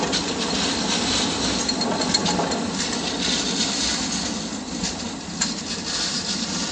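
Škoda low-floor articulated tram rolling past on street rails with a steady rumble and hiss and a few sharp clicks, growing quieter in the second half as it pulls away.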